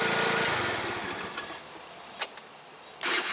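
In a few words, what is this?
starter motor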